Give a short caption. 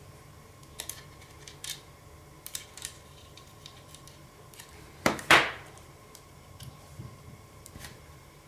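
Small screws being turned with a screwdriver in the side of a metal laptop hard-drive caddy while an SSD is fitted into it: scattered light metal clicks and scrapes.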